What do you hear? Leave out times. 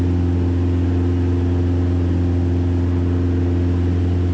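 1966 Mooney M20E's four-cylinder Lycoming engine and propeller droning steadily in the cabin in flight, a low, even hum at constant power.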